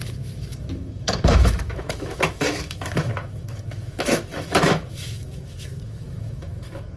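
A plastic socket-set case set down on a concrete floor with a heavy thump, followed by a string of sharp clicks and rattles from the case and the tools being handled.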